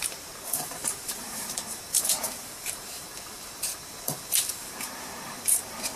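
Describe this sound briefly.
Hands handling cardstock and paper pieces while fixing a sentiment onto a card with foam adhesive dots: scattered light clicks, taps and short paper rustles.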